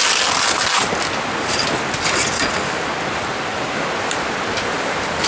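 Rustle and rattle of a vehicle awning's fabric and frame being handled, ending in a sharp click about a second in. After that, a few faint ticks as the awning's support pole is set in the ground.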